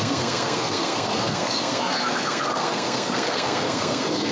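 Small birds chirping in short high notes every half second or so, with a brief warble about two seconds in, over a steady outdoor hiss.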